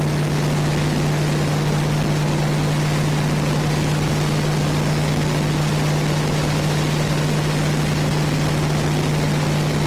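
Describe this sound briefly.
Turbocharged Diamond T rat-rod truck cruising at road speed, heard inside the cab: a loud, steady engine drone with one strong low hum under road noise.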